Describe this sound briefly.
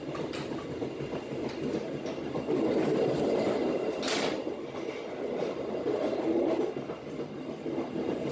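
A passenger train running slowly, heard from inside its cab: a steady rolling rumble with the wheels clicking and knocking over rail joints and through a set of points.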